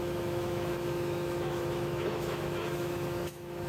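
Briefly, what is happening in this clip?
1000-ton Kawasaki Yuko hydraulic press standing idle with its hydraulic power unit running: a loud, steady hum with two held tones over a hiss, which dips briefly and suddenly several times. Occasional knocks of sheet metal being handled at the press.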